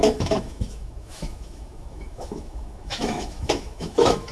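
A few irregular sharp knocks and scrapes with quiet gaps between, the loudest hit near the end.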